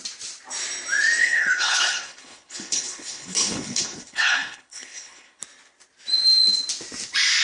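Australian Shepherd whining and giving short, sharp yips during play, in several separate bursts; the loudest comes right at the end.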